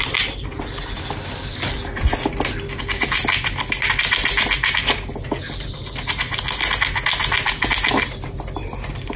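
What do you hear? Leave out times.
Red squirrel gnawing and cracking pine-nut shells taken from a large pine cone.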